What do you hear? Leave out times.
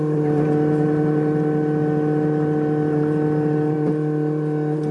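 Kubota excavator running steadily at high revs with a constant whine.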